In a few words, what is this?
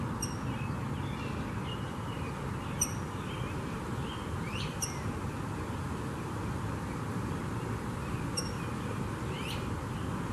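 grosbeak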